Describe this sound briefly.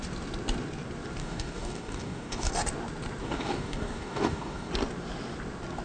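Irregular clicks, scrapes and rubbing from a wall-phone handset and its coiled cord being handled and fidgeted with.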